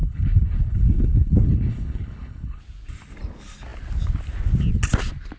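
Uneven low rumbling from a body-worn action camera's microphone being jostled as the camera moves, with one sharp knock about four and a half seconds in.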